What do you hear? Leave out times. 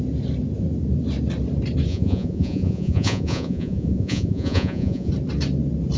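Scissors snipping through a sheet of paper: a series of short, crisp cuts at an irregular pace, with some paper handling, over a steady low hum.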